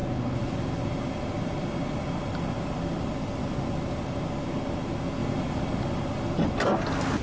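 A pickup truck's engine idling steadily, heard from inside the cab as an even low hum. A couple of short, sharp sounds come near the end.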